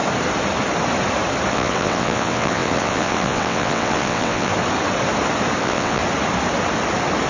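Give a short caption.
Mountain creek rushing and splashing over boulders in small cascades: a steady, unbroken rush of water.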